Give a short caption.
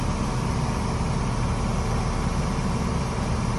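John Deere 6600 combine running steadily under load while its unloading auger empties soybeans into a wagon, heard from inside the cab.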